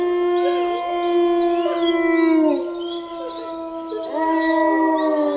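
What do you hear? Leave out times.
Several canines howling together: long held notes at different pitches overlap, and they slide down as each howl ends.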